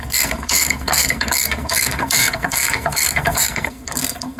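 Hand ratchet wrench clicking in quick strokes, about three to four a second, as the bolts of a gearbox mount are backed out; the strokes let up near the end.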